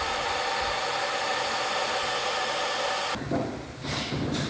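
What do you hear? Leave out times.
Su-25 attack jet's turbojet engines running: steady jet noise with a high whine, changing in tone at several cuts.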